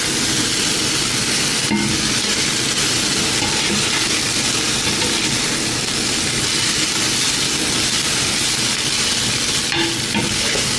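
Chicken and beef strips sizzling on a hot flat griddle pan while being tossed and stirred with a wooden spoon and a metal slotted spatula. Sharp clacks of the utensils striking the pan come about two seconds in and again near the end.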